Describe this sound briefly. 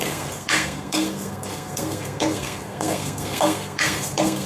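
A spatula scraping and knocking around an aluminium kadai as whole spices are stirred while dry-roasting, the seeds rattling against the metal.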